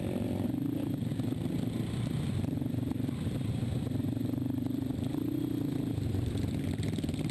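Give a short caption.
Trail dirt bike engine running hard under throttle, heard close from the ridden bike, its revs rising and falling over and over as the rider opens and closes the throttle.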